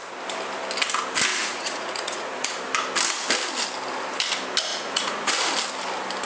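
Cordless impact wrench rattling in several short bursts, with pauses between them, as it loosens the bolts holding the rear cover on an aluminium transmission case.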